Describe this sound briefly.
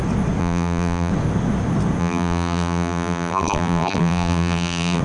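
A few light clicks and taps of an aluminum oil-bath hub cap being handled and set onto a trailer hub to be threaded on by hand, over a steady low background rumble.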